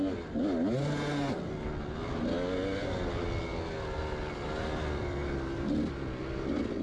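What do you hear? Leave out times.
Kawasaki dirt bike engine under way, heard from the rider's seat, revving up and dropping back again and again as the throttle is opened and closed along the trail.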